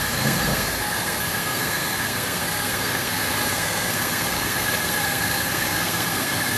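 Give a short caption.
Haas VF-3 vertical machining center milling a metal block: the spinning cutter gives a steady high-pitched squeal with a low hum beneath it.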